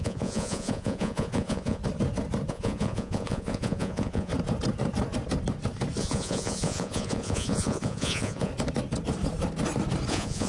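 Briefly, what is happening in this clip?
Wooden pestle pounding red chilies and other ingredients in a mortar.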